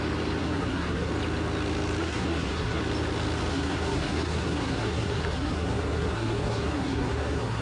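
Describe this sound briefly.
Tractor engine running steadily, a low even hum that holds its pitch.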